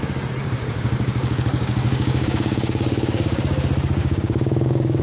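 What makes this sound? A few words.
engine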